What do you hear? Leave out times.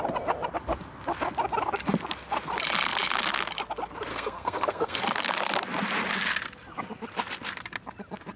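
A flock of chickens and roosters clucking and calling.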